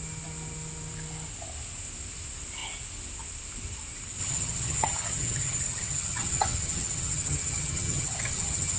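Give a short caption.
Wind rumbling on the microphone, with scattered light clicks and knocks of metal tongs against an aluminium pot as liquid dye is stirred, and a steady high-pitched whine.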